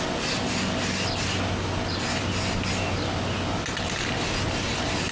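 Aerosol spray-paint can being shaken, its mixing ball rattling, with two short hisses of spray in the second half.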